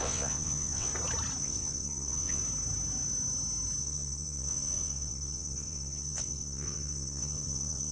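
Steady high-pitched insect chorus over a low steady hum, with one sharp click about six seconds in.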